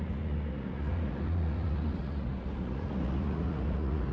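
Road traffic running by: a steady, loud low rumble of vehicle engines with no single standout event.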